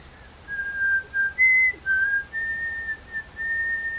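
A whistled tune: a run of single held notes, with one higher note about one and a half seconds in.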